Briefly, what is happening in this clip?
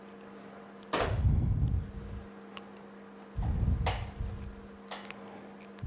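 Steady electric machine hum, with four dull low thumps of handling as an LCD screen and its tester are picked up and set down on the bench.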